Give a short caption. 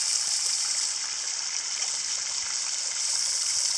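Radio-controlled model boat's electric motor and propeller running, a steady high hiss with a faint whine.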